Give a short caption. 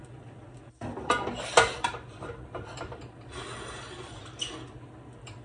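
A frying pan shifted and set down on a gas stove's metal grates, with a wooden spoon knocking against a ceramic bowl of shrimp: irregular clatters and knocks.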